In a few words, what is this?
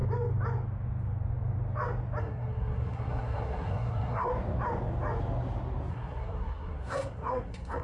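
dog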